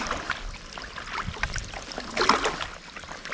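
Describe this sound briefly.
Kayak paddle strokes in calm sea water.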